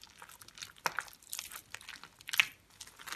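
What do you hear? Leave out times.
Hands squeezing and kneading soaked, mushy recycled soap in a glass bowl. The foamy mush gives irregular wet squishing and crackling.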